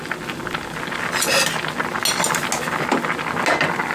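Metal ladle stirring a boiling stew in an earthenware ttukbaegi pot, with a few scattered sharp clinks against the pot over a soft bubbling hiss.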